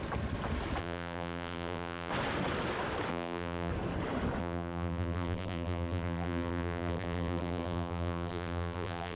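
Sea waves washing against rocks, with wind rushing over the microphone as a steady noise. A few faint light ticks come through in the second half.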